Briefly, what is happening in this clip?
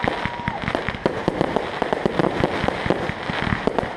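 Fun Force fireworks display.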